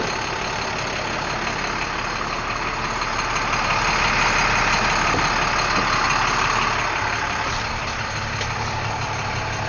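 International DT466 inline-six diesel engine idling steadily, with a single thump right at the start.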